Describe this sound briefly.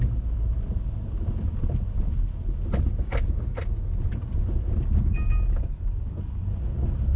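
Car driving in the rain.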